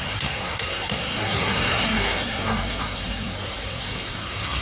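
Hammer tapping on an alternator's aluminium end housing: a quick run of sharp metallic taps about a third of a second apart in the first second and a half, followed by a low steady rumble.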